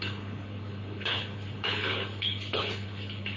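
Metal wok spatula scraping and clinking against a wok as whole spices are stirred in oil: a run of sharp strokes beginning about a second in, over a steady low hum.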